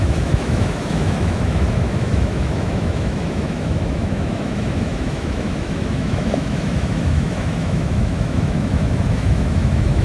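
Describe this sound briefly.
Sea surf breaking and washing over rocks, a continuous rushing roar with a heavy low rumble, with wind buffeting the microphone.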